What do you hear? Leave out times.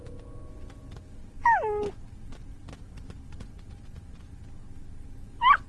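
Kitten meowing.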